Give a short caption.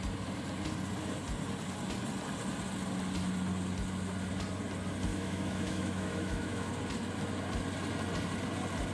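Kubota combine harvester's diesel engine running steadily as it harvests rice, a continuous low drone.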